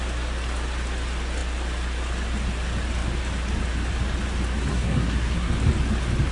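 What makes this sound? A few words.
thunderstorm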